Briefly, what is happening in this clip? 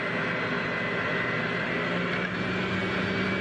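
Breville centrifugal juicer's motor starting at the press of its button and running with a steady whine.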